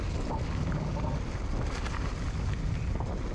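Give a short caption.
Wind rushing over a GoPro's microphone and the rumble and rattle of a Canyon Spectral mountain bike rolling fast over rough trail, with scattered sharp knocks from the bike.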